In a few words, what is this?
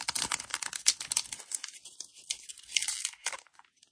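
plastic wrapper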